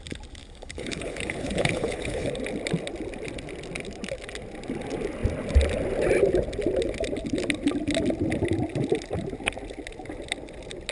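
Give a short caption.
Underwater sound through a GoPro camera housing: muffled rushing and gurgling of surging seawater, with a scatter of faint clicks.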